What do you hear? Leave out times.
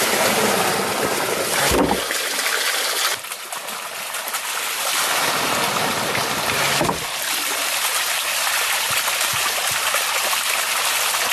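Water running and pouring steadily through a water-powered rice pounder (monjolo).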